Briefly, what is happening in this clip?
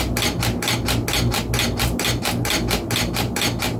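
A camera shutter firing in continuous burst.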